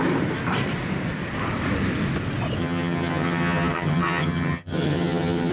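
Metal clinks of a cross lug wrench against a car wheel's lug nuts as the wheel is worked on, the sharpest clink about half a second in, over a steady background hum of vehicle traffic.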